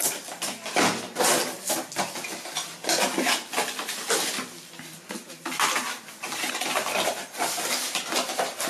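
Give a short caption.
Paper-and-cardboard ground chakra fireworks clattering and scraping as they are picked up by hand and packed into a cardboard box, a busy run of irregular taps and rustles.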